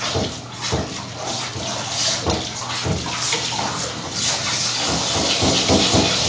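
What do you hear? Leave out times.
Water spraying and running in a grooming tub while a standard poodle is washed, a steady hiss that swells and dips as the spray moves over the dog and the tub.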